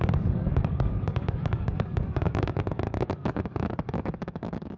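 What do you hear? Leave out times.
Fireworks crackling.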